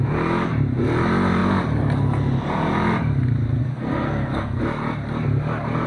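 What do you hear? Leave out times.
Honda Foreman 520 ATV's single-cylinder engine running under way, its pitch rising and falling with the throttle.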